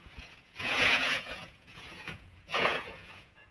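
Three short bursts of rubbing, scraping noise about a second apart, carried over a video-call microphone, fading away near the end.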